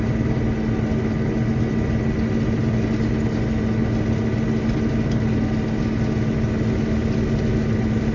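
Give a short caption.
Combine harvester running steadily as it harvests corn, heard from inside the cab: a constant, even drone with steady humming tones from the engine and threshing machinery.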